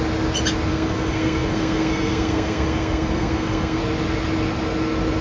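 Steady machine-like hum over a low rumble, with one brief high chirp from a zebra finch about half a second in.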